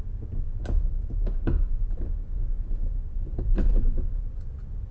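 Hard plastic clicks and snaps as a cargo light assembly is pried out of a Toyota 4Runner's rear hatch trim panel by hand. The clicks come a few times, the loudest nearly four seconds in.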